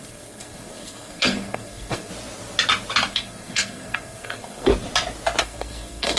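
A stack of trading cards set down on a table with a sharp tap about a second in, followed by a scatter of quick, light clicks and taps.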